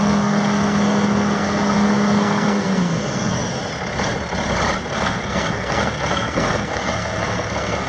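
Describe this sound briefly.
Case 2670 tractor's 8.3 L six-cylinder diesel engine running at idle.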